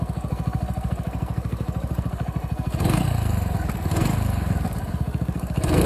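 Mutt GT-SS 250's single-cylinder engine idling through its exhaust with an even, throaty growl, then revved in three quick throttle blips from about two and a half seconds in.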